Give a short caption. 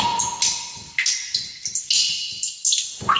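Water drops falling one by one into a pool in a cave, each a sharp plink with a short pitched ring and echo.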